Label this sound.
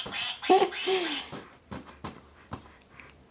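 toy quacker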